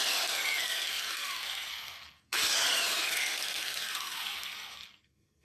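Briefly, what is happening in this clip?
Angle grinder fitted with a toothed wood-cutting saw blade, run free in three short bursts. Each starts suddenly.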